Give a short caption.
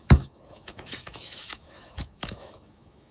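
Light taps and rubbing of hands working a small slime ball on a paper plate.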